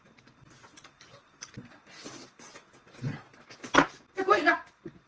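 Eating sounds: a person chewing and smacking on braised pork knuckle, with soft wet mouth noises and a sharp click about three and a half seconds in. Short hummed voice sounds come near the end.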